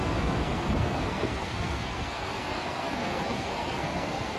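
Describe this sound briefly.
Steady rushing of the Rhine Falls' water heard close up, a dense unbroken noise with no pitch.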